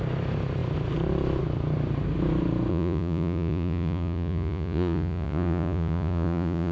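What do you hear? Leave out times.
Pit bike engine revving up and easing off again and again through the corners, heard from on the bike.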